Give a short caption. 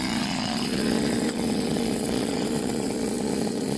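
Stihl top-handle pruning chainsaw's two-stroke engine under load, ripping lengthwise through a log, which is harder going than a cross cut.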